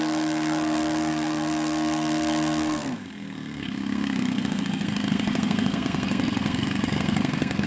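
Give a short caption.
Small model-aircraft combustion engine on the Super Buccaneer running at high revs on the ground.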